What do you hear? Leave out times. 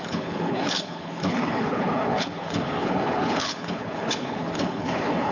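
Small 25-ton hydraulic forging press drawing out a hot steel bar.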